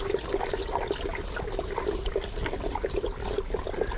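Water sloshing and splashing in quick, irregular strokes as about five litres of water is stirred to dissolve a seed-treatment powder.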